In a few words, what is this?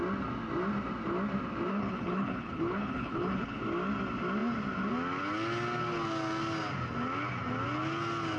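snowmobile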